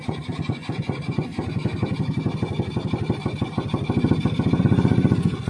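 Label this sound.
boat engine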